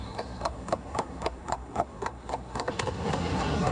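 Steady, regular ticking at about four ticks a second, with a low hum building underneath near the end.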